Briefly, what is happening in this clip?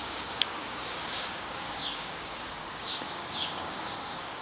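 Outdoor background noise with small birds chirping in short, high notes on and off throughout.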